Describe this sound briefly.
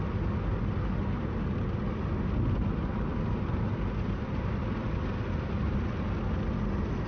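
Steady road and engine rumble inside the cabin of a moving car.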